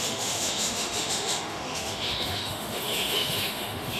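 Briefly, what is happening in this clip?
Pigeon squab being fed crop milk beak-to-beak by its parent.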